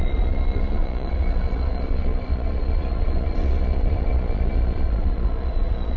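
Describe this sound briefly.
Class 66 diesel locomotive's two-stroke V12 engine running steadily just after start-up.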